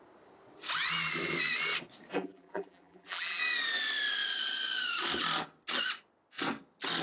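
Cordless impact driver sinking self-drilling winged screws through plywood into a steel trailer frame. It makes two long runs with a steady motor whine, the second whine falling slightly in pitch, then three short trigger bursts near the end.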